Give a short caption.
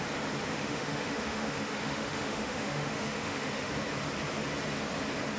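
Turboprop engines of a C-130-type transport aircraft running on the ground in a steady, loud drone.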